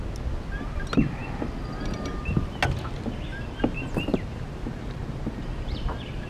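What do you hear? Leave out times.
Short bird chirps repeating over outdoor quiet, with a few sharp clicks and knocks from handling gear in a small boat.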